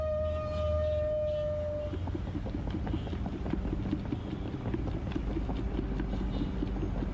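A long, steady horn note with a slight downward drift, ending about two seconds in. Then a capped plastic jar of cut guava pieces and spice mix is shaken hard, a fast run of knocks and rattles, over a low rumble of traffic.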